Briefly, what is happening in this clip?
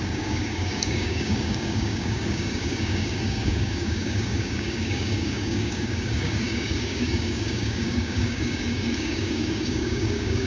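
Passenger trains passing.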